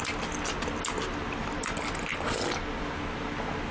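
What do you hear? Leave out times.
Drinking from a metal bowl: a run of small, irregular wet clicks and gulps.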